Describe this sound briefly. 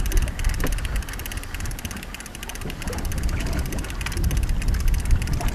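Wind buffeting the microphone on an open boat, with the fast, even ticking of a fishing reel being wound in.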